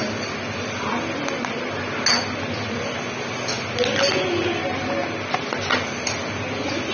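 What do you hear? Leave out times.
Handling noise from a plastic cream jar turned over in the hands, with scattered sharp clicks and taps.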